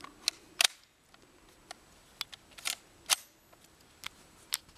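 Sharp mechanical clicks and clacks from an ISSC MK22 .22 LR rifle being loaded and readied to fire: the magazine being seated and the action worked. About six separate clicks at uneven spacing, the loudest near the start and about three seconds in.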